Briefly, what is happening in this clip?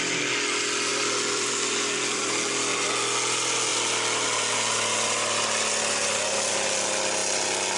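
Farm tractor's diesel engine running steadily under load, pulling a weight sled.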